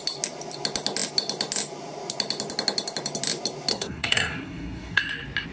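Hand hammer striking red-hot steel over a steel block on the anvil, a quick run of blows several a second. The hammering stops about four seconds in, followed by a few lighter clinks and a low rumble.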